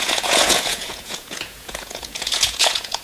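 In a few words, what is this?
card pack wrapper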